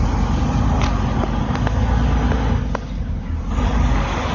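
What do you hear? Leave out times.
Steady low engine and road rumble heard from inside a truck cab while driving in rain, with a few faint clicks.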